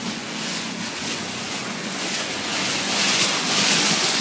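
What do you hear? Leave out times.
Boat under way: a steady low engine hum under the rush of water along the hull and wind buffeting the microphone.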